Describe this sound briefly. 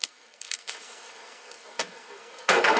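Honeybee colony buzzing as a steady hum, with a few sharp clicks and knocks.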